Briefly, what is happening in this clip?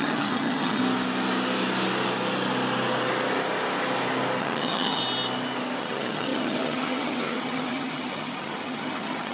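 NAW BT-25 trolleybus passing close by in city street traffic.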